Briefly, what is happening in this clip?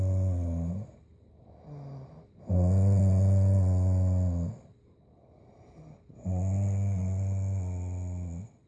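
A woman snoring in deep sleep.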